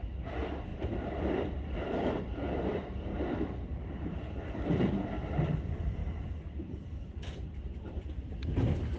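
Keihin-Tohoku line E233-series electric train heard from its front car, running with a steady rumble and wheels clattering over rail joints and points, with a louder knock about four and a half seconds in.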